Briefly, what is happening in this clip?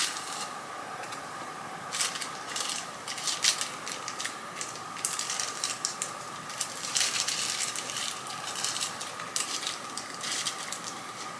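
Soft, intermittent rustling and crinkling of packaging being unwrapped by hand, a paper wrapping and a cloth pouch, with a few sharper crinkles here and there.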